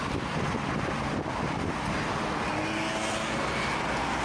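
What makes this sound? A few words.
traffic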